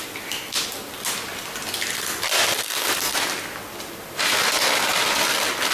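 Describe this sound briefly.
Plastic packaging crinkling and crackling as it is cut open with a knife and pulled off a spool of kite string.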